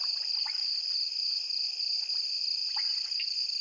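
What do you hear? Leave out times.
Night chorus of insects and frogs at a waterhole: a steady, high, fast-pulsing insect trill, with short frog clicks and calls scattered through it.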